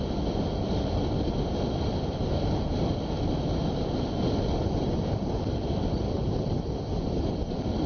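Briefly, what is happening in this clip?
Wind buffeting a bicycle-mounted camera's microphone on a fast descent: a loud, steady rumble.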